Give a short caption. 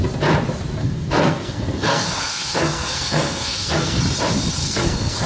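Ex-GWR 57xx pannier tank steam locomotive working a train.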